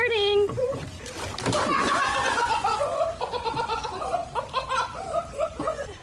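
A short vocal call, then a sudden loud impact about one and a half seconds in, as a diver hits the water from a pool diving board, followed by several people laughing and shrieking.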